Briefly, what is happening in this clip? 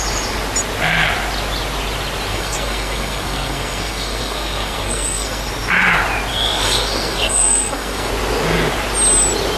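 Roe deer barking.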